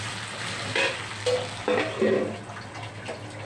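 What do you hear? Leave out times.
Potato and drumstick curry sizzling in a nonstick pan as its water cooks off, with a few clanks of metal against the pan.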